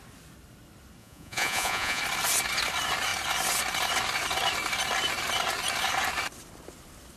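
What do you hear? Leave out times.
Small metal camp cookware being handled: scattered light clicks and knocks with a brief ringing clink.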